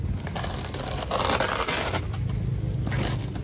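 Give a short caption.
A mác knife scraping and hacking at the dry, fibrous sheaths in a coconut palm's crown.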